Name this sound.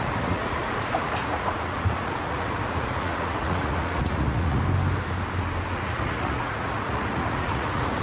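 vehicle traffic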